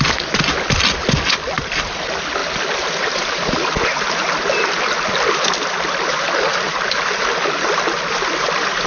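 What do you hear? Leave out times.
Water running and splashing.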